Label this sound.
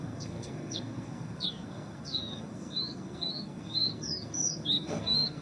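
songbird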